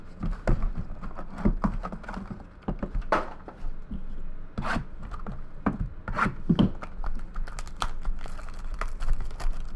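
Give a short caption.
A 2012 Topps Triple Threads card box being torn open and unpacked by hand: irregular tearing of cardboard and crinkling of the wrapping and foil pack, with many short sharp crackles.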